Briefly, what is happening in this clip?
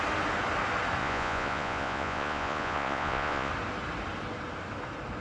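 Solar panel dismantling line machinery running: a steady mechanical din with a faint constant hum.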